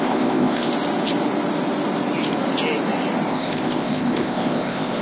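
Steady machinery noise with a hiss to it from the road-rail excavator running while it holds a steel sheet pile upright, with a few faint ticks and one small knock about a second in.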